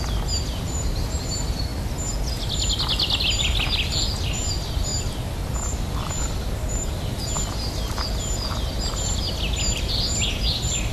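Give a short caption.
Forest ambience: small birds chirping in short, high, evenly repeated calls, with bursts of rapid trilling, over a low steady rumble.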